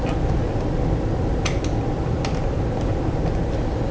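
A few faint, sharp clicks of small plastic parts as fingers try to push a microSD card into the card slot of a FrSky X9 Lite radio transmitter.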